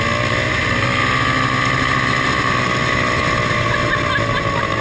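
Snowmobile engine running steadily under way, heard from the rider's seat.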